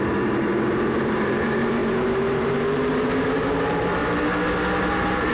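Modified race car's V8 engine running at steady throttle, heard from inside the cockpit; the pitch rises slightly through the middle and eases a little near the end.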